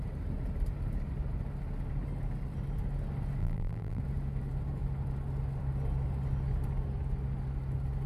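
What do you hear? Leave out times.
A car at highway speed heard from inside the cabin: steady road and engine noise with a constant low hum.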